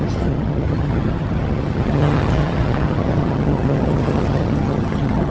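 Sea swell surging and washing against the rocks, with strong wind buffeting the microphone. Two light clicks, about half a second in and near the end.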